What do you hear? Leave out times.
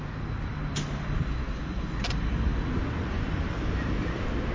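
A scooter rolling over rough paving: a rumble of wheels and frame vibration.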